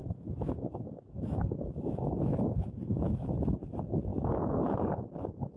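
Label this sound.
wind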